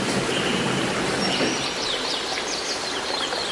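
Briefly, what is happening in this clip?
Electric mixer whipping cream in a metal bowl.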